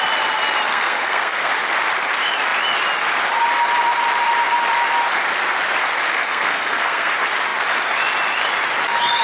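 A large theatre audience applauding steadily, with voices in the crowd and a few thin whistle-like tones over the clapping.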